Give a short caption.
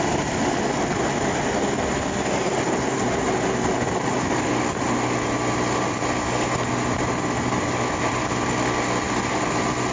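Aprilia RS125's single-cylinder two-stroke engine accelerating through the gears.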